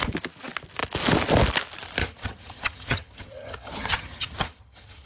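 Clear plastic wrap crinkling and rustling as it is pulled off a cardboard shoebox inside a shipping carton, with sharp crackles and clicks. It is loudest in the first two seconds, then thins to scattered clicks.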